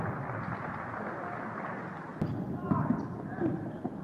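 Crowd noise in a school gym during a basketball game: many overlapping voices from the spectators and players, with a sharp knock about two and a half seconds in and a few louder shouts near the end.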